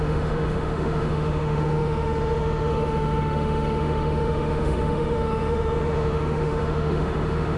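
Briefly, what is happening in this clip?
City bus heard from inside the passenger compartment while under way: the engine and drivetrain keep up a steady drone with a few faint whining tones that drift slightly in pitch.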